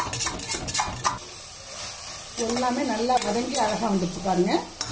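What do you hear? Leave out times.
Metal spatula scraping and knocking against the sides of a stainless steel pressure cooker as a thick masala of onions and tomatoes is stirred.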